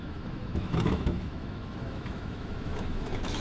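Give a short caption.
Refrigerated food vending machine dispensing a packaged meal: a run of mechanical clicks and clunks.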